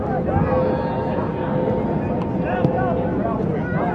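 Indistinct, overlapping shouts and calls of soccer players and sideline spectators during live play, over a steady hum.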